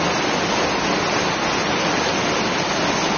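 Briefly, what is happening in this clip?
Heavy rain pouring steadily onto flooded ground, with runoff streaming off a roof edge, as an even, unbroken hiss.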